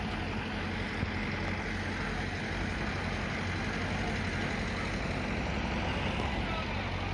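Heavy cargo truck diesel engines running as loaded trucks pull slowly up and past, a steady low engine hum throughout.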